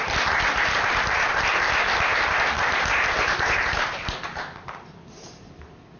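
Audience applauding: many people clapping, starting suddenly and dying away about three and a half to four and a half seconds in.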